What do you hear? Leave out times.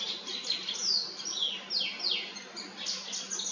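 White-browed wagtail singing.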